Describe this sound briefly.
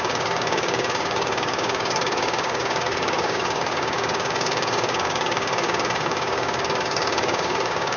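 Super 8 film projector running during the film transfer: a steady mechanical whir and clatter from the film-advance mechanism.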